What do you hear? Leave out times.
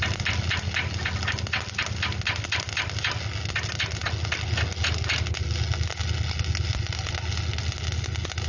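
Stick (shielded metal arc) welding arc crackling steadily during an overhead 4G weld, over a steady low hum.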